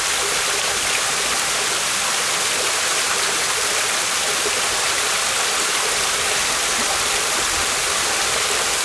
Lisbon, Portugal - Luminous Fountain (R side), Lisbon
Luminous Fountain in Alameda, Lisbon.
Zoom H6